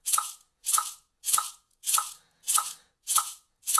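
A single maraca shaken in steady quarter notes at 100 beats per minute: seven even, crisp shakes, a little under two a second, each with a short metronome click on the beat.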